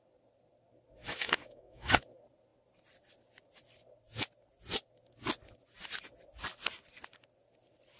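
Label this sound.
slime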